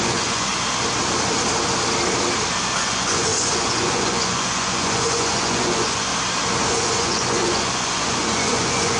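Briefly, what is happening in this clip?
Vertical milling machine running steadily as its cutter mills the spiral groove of a traverse shaft, fed by hand.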